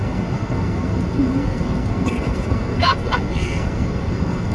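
Steady low rumble of a car's running engine heard inside the cabin.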